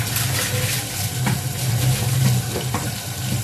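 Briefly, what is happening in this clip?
A pot of meat, lentils and bottle gourd cooking on a gas stove burner: a steady sizzle and bubble with faint crackles, over a low steady hum.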